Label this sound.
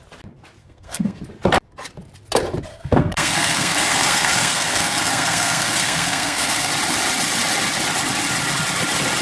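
bandsaw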